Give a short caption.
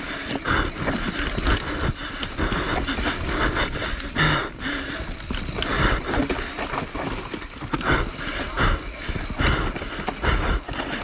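Enduro motorcycle ridden off-road over rough ground: the engine running unevenly under a constant run of knocks and rattles from the bike, with the rider breathing hard.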